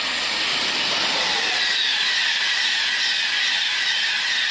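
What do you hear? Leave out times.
InterCity 225 express train passing at speed.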